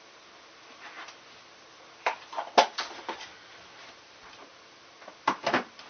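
A few sharp clicks and knocks of small dye jars and their lids being handled and set down. The loudest comes about two and a half seconds in, and another pair comes near the end.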